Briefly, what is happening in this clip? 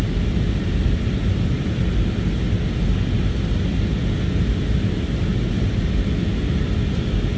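Jet airliner cabin noise heard from a window seat on descent: a steady, deep drone of engines and rushing air with a faint steady hum on top.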